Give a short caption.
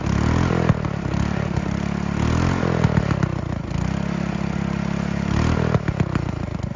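420cc single-cylinder four-stroke engine running steadily through its stock muffler.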